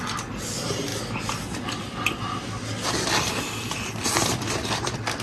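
A man chewing and gnawing braised pig's trotter, with irregular small clicks and smacks of the mouth.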